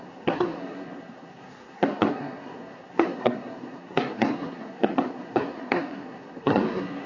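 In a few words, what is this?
fireworks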